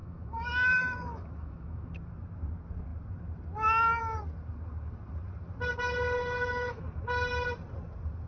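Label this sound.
cat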